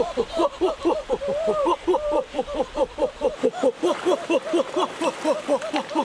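Excited vocalising from boys, a fast, even run of high-pitched yelping syllables, about five a second, with several voices overlapping.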